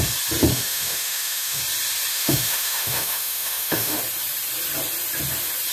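Hands rubbing and tossing oiled dry couscous grains in a wooden bowl: a soft grainy rustle in irregular strokes, over a steady background hiss.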